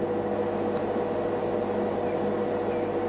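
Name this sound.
hum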